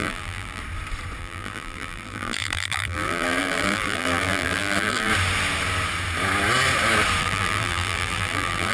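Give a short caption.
Dirt bike engine revving up and down as it rides a snowy trail, heard from a helmet camera, with sharp knocks a few times from the bumps.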